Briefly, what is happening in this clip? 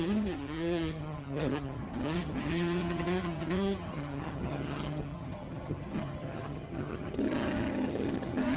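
Dirt bike engine heard from on the bike, revving up and falling off again and again as the throttle opens and closes through the turns and jumps of a motocross track.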